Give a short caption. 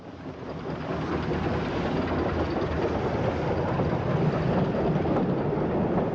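A steam locomotive's whistle holds one steady note.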